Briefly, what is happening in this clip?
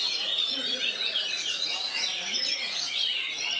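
Oriental magpie-robin singing a fast, unbroken run of varied chirps and whistles with only very short pauses between phrases.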